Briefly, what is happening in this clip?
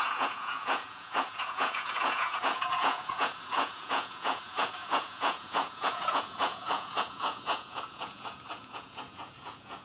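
Recorded steam locomotive exhaust beats played by a Wheeltappers DCC sound decoder through a Bachmann J11 model's speaker.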